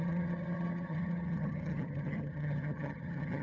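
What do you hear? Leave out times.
Alfa Romeo 155 race car's engine, heard from inside the stripped cockpit, running hard under racing load. Its pitch steps down and up with gear changes.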